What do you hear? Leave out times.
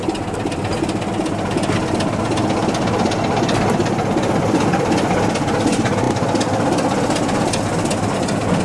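BR Class 27 diesel locomotive's Sulzer six-cylinder engine working as it hauls a train of coaches toward the listener, growing steadily louder.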